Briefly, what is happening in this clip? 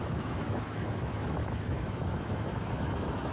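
Steady road and traffic noise from a moving vehicle: a low engine and tyre hum, with other trucks and cars travelling close alongside.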